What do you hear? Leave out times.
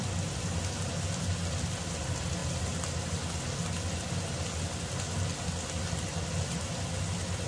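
Marinated beef slices sizzling and crackling in hot butter in a frying pan, steady throughout, with a constant low hum underneath.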